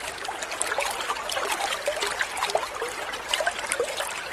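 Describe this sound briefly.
Water trickling and bubbling in an aquarium: a steady fizzing with many small crackles that does not let up.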